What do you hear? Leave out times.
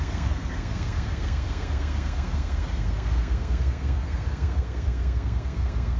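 Wind buffeting the microphone over the steady low rumble of a vaporetto (Venetian water bus) under way, with the wash of water along the hull.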